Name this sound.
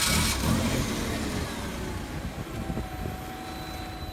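forklift engine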